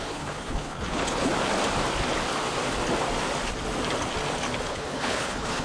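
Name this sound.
ocean waves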